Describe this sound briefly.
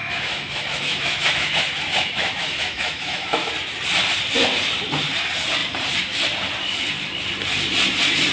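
Repeated hand-rubbing strokes as a motorcycle's greasy front fork leg is scrubbed clean.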